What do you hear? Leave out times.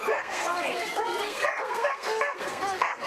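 Many vizslas on leads barking and whining together, with people talking among them.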